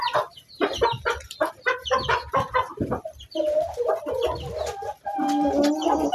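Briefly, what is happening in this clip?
A flock of Sasso chickens, roosters and hens, clucking and calling almost without pause.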